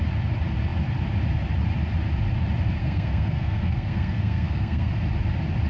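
Steady low rumble of tyre, wind and road noise picked up by a camera mounted on a Tesla Model Y as the driverless car rolls slowly backward across a parking lot under Actual Smart Summon.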